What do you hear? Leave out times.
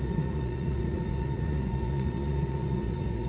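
Steady drone inside an Airbus A320 cabin.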